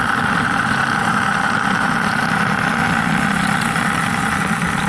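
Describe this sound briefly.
Model goods train running past on the layout's track: a steady mechanical rumble and hum of wheels and motor.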